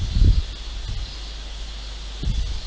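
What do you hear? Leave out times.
Background room noise.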